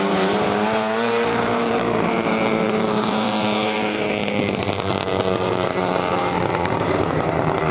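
Vintage race car engine accelerating past: the engine note climbs over the first second or so, then holds steady, with a rapid crackling from the exhaust in the second half.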